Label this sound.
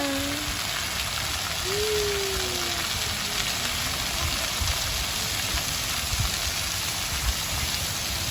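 fountain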